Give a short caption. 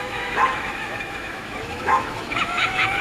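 A dog barking several times.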